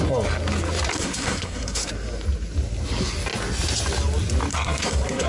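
People talking in the background, with scattered light clicks and knocks.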